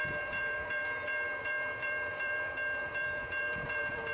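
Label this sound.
train horn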